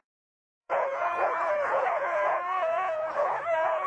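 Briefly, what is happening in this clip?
A team of sled dogs in harness barking and yelping all at once, many overlapping cries rising and falling in pitch: the excited clamour of dogs waiting to run.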